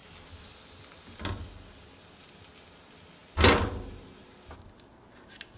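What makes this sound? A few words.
frying pan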